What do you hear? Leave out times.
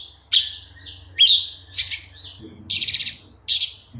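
Cucak cungkok leafbird singing: a continuous run of fast, scratchy chattering phrases alternating with short clear whistled notes and quick downward slurs, with brief pauses between phrases.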